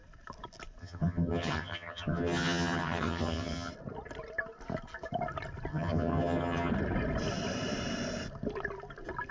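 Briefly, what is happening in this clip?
A diver breathing through an Atomic scuba regulator underwater: each exhale is a loud burst of rumbling, gurgling bubbles, and some breaths carry a short high hiss from the regulator.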